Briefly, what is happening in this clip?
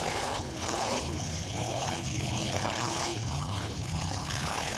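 Several demolition-derby pickup truck engines revving hard at once. Their overlapping pitches keep climbing and falling as the trucks push and pull against each other.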